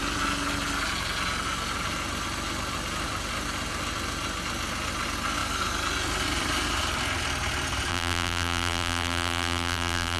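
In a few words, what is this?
car engine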